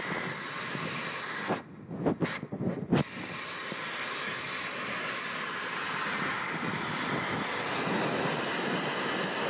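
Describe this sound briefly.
Vacuum running with a steady loud rush of air.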